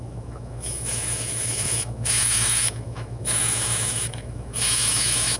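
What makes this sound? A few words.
spray can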